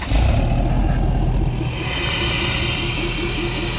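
Ford Super Duty pickup's Power Stroke V8 diesel running just after a remote start. It runs louder at first, then settles to a steady idle with a deep rumble about one and a half seconds in. It sounds like an angry diesel.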